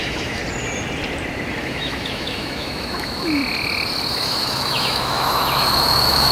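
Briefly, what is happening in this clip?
Outdoor wilderness ambience of animal calls.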